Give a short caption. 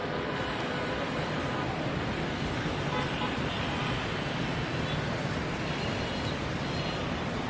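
Dense city road traffic heard from high above.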